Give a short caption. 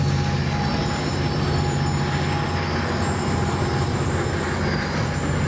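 Caltrain MP36PH-3C diesel locomotive and its train running out of the station: a steady low engine drone with rail noise that holds level throughout.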